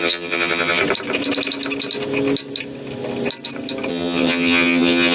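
Wrench on the upper mounting nut and bolt of a new rear shock absorber, making metal clicks and clinks as the bolt is snugged. A quick run of even clicks comes about half a second in.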